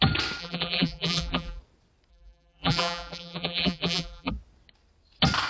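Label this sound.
air rifle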